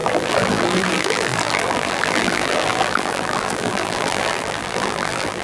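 Water lapping and splashing around a sea canoe as it is paddled along, a steady wash with small drips and ticks.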